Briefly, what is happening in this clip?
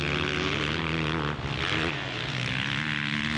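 2023 Honda CRF450R's single-cylinder four-stroke engine revving hard as the bike is ridden, its pitch climbing and dropping with throttle and gear changes.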